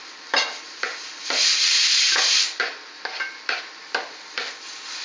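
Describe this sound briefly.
A metal spatula scraping and stirring rice in an aluminium pot, in many short strokes with a few longer scrapes of the grains against the metal.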